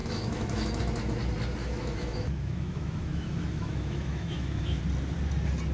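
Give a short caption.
Steady low rumble throughout.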